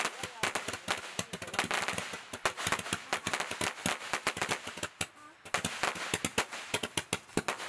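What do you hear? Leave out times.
Magnus 'Didn't See That Coming!' 130-shot firework cake (M1652) burning.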